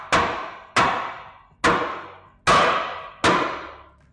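A mallet striking a metal swing-away tire carrier bracket five times, about once a second, each blow ringing briefly, as the bracket is tapped into place on the bumper.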